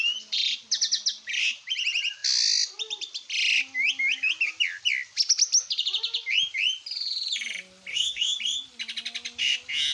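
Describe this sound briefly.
Asian pied starling (jalak suren) singing loudly and almost without pause: a varied stream of rapid chirps, trilled runs and whistles.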